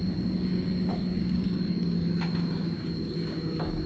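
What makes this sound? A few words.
hum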